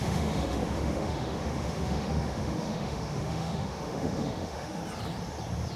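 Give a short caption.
Vintage-style streetcar running past on its rails and pulling away, a steady low rumble.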